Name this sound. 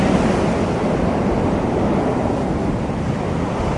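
ocean waves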